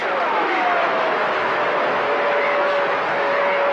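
CB radio receiver on channel 28 giving out steady band hiss between transmissions. About a quarter second in, a whistle glides down from a high pitch and settles into one steady tone that holds to the end.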